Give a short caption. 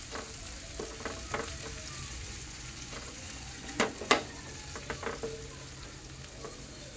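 Chopped garlic and onions sizzling in hot oil in a frying pan, stirred with a spatula.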